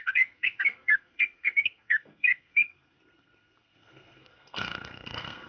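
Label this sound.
bulbul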